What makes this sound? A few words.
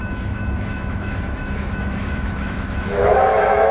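steam locomotive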